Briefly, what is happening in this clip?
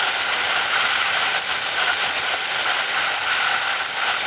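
Steady rush of wind over a motorcycle-mounted camera at road speed, with the motorcycle's engine running underneath at a steady cruise.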